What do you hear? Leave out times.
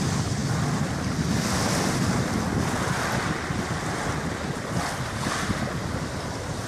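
Wind buffeting the microphone over the wash of small waves at the shore, a steady noisy rumble.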